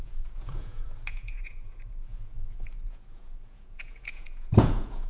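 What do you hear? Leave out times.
Small metal clicks and ticks as a brass lantern valve and a small hand tool are handled and worked together.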